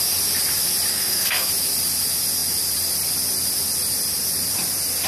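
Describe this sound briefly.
Side-tipping ballast wagon standing tipped after dumping old ballast: a steady high hiss over a low hum, with scattered clicks and knocks of stones.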